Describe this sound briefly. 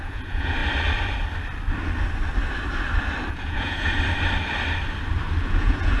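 Snowboard running fast down a packed slope: the board's edge scraping and hissing on the snow, swelling with each turn, over a steady low rumble of wind on the microphone.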